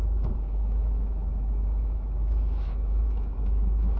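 Steady low rumble of a semi-truck's diesel engine and road noise, heard from inside the cab.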